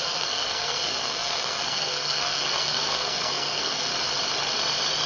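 Electric mini chopper (stick-blender motor on a chopper bowl) running at one steady speed with a constant whine, grinding peanuts and sesame seeds with honey toward a sticky paste.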